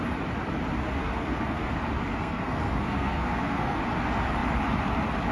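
Steady low rumble of road traffic, with a departing electric commuter train fading into the distance under it.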